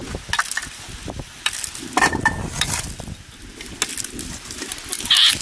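Small twig fire crackling under a frying pan, with diced onions sizzling in oil: scattered sharp crackles, and a brief louder sound about five seconds in.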